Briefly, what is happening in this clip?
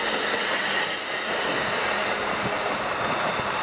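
Amtrak Superliner bilevel passenger cars rolling past at speed: a steady loud rush of steel wheels on rail, with a faint steady high tone over it and a few scattered clicks from the wheels crossing rail joints.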